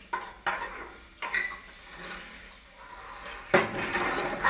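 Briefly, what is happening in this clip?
Hand-operated rebar stirrup bender in use: the steel bar and bender knock, clink and scrape against the bender's pins and the steel table as the lever is swung, in irregular metallic clicks with some brief ringing.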